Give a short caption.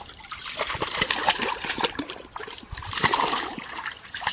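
A rough collie puppy splashing and pawing at the water in a shallow plastic paddling pool, with irregular splashes and sloshing.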